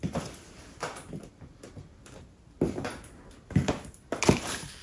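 Footsteps of Buffalo T24400 platform boots on a tile floor: a few separate heel strikes, weak at first and heavier with a dull thud in the second half.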